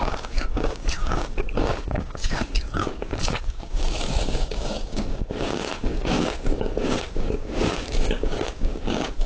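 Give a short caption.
Ice chunks coated in matcha powder being bitten and chewed: loud, continuous crunching, a dense run of crisp cracks and crackles.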